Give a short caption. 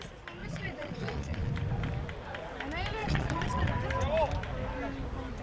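Wind rumbling on the microphone.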